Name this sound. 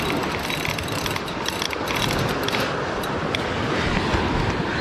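fishing reel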